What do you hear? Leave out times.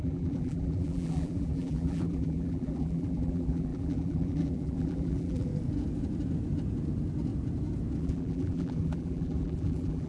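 Steady low cabin rumble of an Airbus A380 in its climb after takeoff, engine and airflow noise as heard inside the cabin at a window seat. The aircraft's engines are Rolls-Royce Trent 900s.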